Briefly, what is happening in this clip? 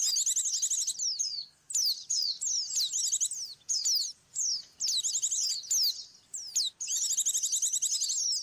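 White-eyes (pleci) calling: a loud, dense stream of rapid high trills and chirps, burst after burst with short gaps, played as a lure call to draw wild white-eyes.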